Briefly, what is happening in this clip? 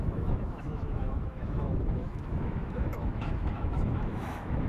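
Wind rumbling on the microphone, rising and falling, with distant voices of players calling on a football pitch.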